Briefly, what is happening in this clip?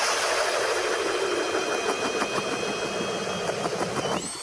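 Cordless drill spinning an Eskimo pistol-bit ice auger as it bores through lake ice.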